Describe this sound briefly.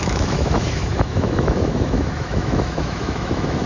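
Wind buffeting the microphone over a steady low vehicle rumble.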